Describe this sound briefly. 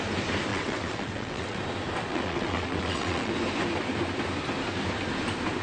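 A freight train of boxcars rolling past, its wheels running steadily on the rails.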